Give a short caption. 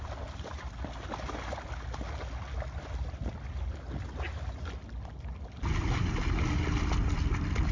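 Muddy water splashing and sloshing as an animal rolls and wallows in a mud puddle.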